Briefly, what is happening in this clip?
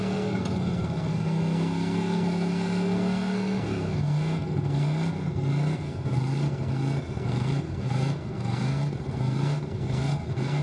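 Cammed 383 small-block Chevy V8 in a mud truck revving hard while bogged in a deep mud hole on 54-inch Boggers tires.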